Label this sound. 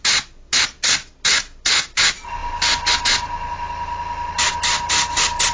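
airbrush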